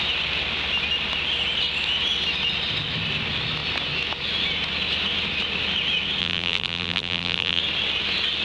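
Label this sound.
birdsong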